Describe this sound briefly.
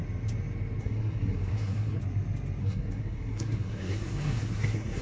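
Claas Axion 850 tractor's six-cylinder diesel engine running steadily under load while pulling a reversible plough.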